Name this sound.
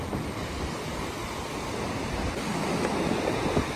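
ocean waves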